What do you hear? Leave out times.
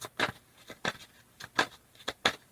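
Tarot cards being handled.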